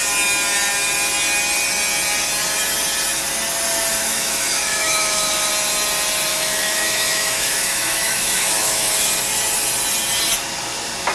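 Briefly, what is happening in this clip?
Rotary power-carving tool grinding balsa wood with a burr, its pitch wavering as it bears into the wood, over the steady running of a vacuum drawing the dust through a water-filled jar.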